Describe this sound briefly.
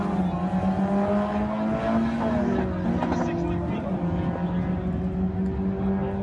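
Hatchback doing a burnout in the water box.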